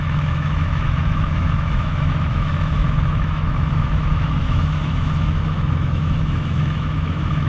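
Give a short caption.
A BM-Volvo tractor's diesel engine and the Dronningborg D1200 trailed combine harvester it pulls, running steadily as the combine threshes barley. The engine holds an even, unchanging pitch under load, with the combine's machinery humming over it.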